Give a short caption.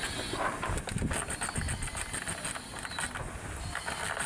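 Ratchet wrench with a 10 mm socket clicking in quick runs as it loosens the engine-cover bolts.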